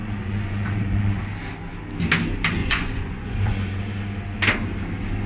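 Otis passenger elevator car running, heard from inside the cab: a steady low hum, with several short sharp clicks in the middle and near the end.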